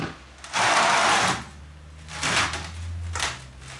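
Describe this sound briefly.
Light clicks and taps of hand tools and steel sheet being handled on a steel workbench.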